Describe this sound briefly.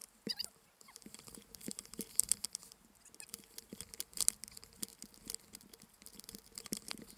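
Snow shifting and scraping against an action camera's housing while it is pressed into the snow: irregular clicks and rustles.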